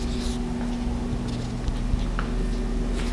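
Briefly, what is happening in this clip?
Handheld camera being carried through rooms: faint scratchy rubbing and scattered light clicks from handling and footsteps, over a steady low electrical hum.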